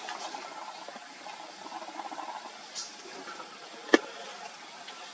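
Bulbuls bathing in a shallow forest stream: light splashing and patter of water, with a few sharp ticks, the loudest about three and a half seconds in.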